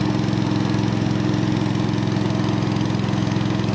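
Small boat engine running steadily at an even speed, with a fast, regular putter.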